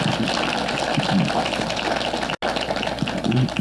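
Small church congregation applauding: a steady patter of many hands clapping that dies away about three and a half seconds in.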